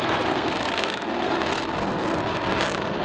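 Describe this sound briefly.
Mitsubishi F-15J fighter jet's twin F100 turbofan engines, loud jet noise as it passes close overhead, with a sweeping phasing whoosh.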